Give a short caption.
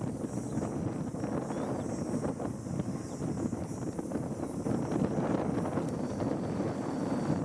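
Wind buffeting the microphone over a steady low hum, with a few faint, short high chirps.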